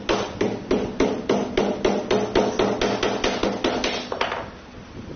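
Hammer blows on a flat steel strip against a steel anvil block, a steady run of ringing metal strikes at about three to four a second, stopping near the end.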